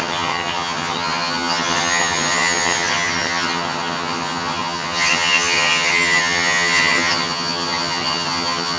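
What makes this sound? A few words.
RC excavator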